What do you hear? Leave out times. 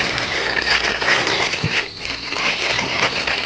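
A plastic courier mailer bag crinkling and rustling as hands open it.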